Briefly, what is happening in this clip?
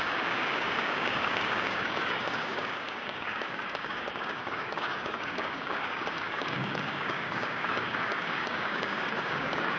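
A church congregation and clergy applauding.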